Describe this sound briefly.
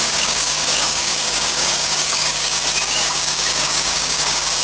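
Automatic syringe assembly machines running: a steady dense rattle of small plastic parts in vibratory bowl feeders and along conveyors, heard as an even hiss full of fine ticks, with a faint machine hum underneath.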